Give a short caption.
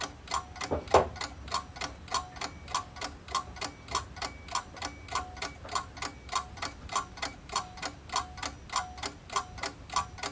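Darkroom timer ticking in a rapid, even rhythm, with a couple of soft knocks as a print is handled in a tray.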